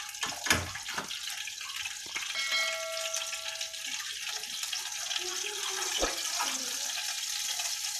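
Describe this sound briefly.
Oil heating in a non-stick frying pan over a gas burner, a hiss that grows steadily louder as it starts to sizzle.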